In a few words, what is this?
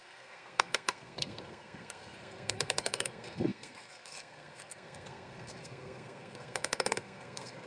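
trowel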